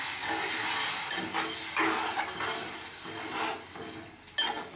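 Steel spoon stirring a watery taro curry in an aluminium pot: about nine short scrapes and clinks of metal on metal, each with a wet slosh of the chunks, right after the water has been added. A hiss fades out in the first half-second.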